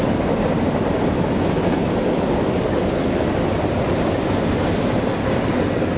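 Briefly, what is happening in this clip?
Mixed freight train rolling past on the track.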